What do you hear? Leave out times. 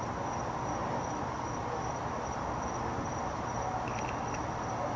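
Cricket chirping in a fast, even pulse without a break, over a steady low background rumble.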